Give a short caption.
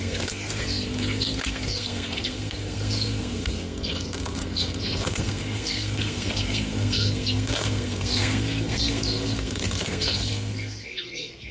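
Pruning shears snipping butterbur stalks, a sharp click with each cut, over a steady low hum.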